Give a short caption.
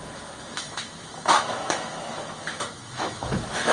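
Scattered knocks and clatter of an angle grinder and its cord being handled on a wooden workbench.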